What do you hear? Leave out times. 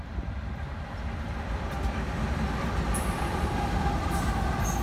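Norfolk Southern freight train's diesel locomotives approaching and passing close by, the engine rumble growing louder.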